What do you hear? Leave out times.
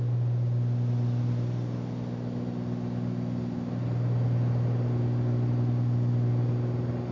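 Twin piston engines and propellers of a Cessna 310Q droning steadily inside the cabin during the climb after takeoff. The level swells and dips slowly.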